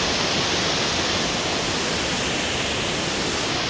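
Steady, even rushing of a rocky mountain river flowing beneath a suspension bridge.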